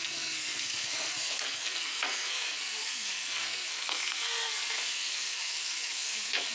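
Pieces of meat on the bone sizzling and frying in a hot aluminium pot on a wood stove, a steady hiss broken by a few sharp clicks and knocks as more pieces go in and are moved about.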